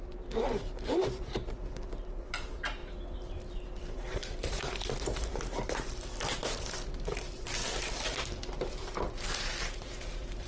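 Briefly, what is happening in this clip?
A cardboard product box being opened and handled.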